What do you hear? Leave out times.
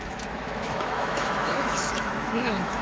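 Handling of a foam takeout container and a plastic takeout bag.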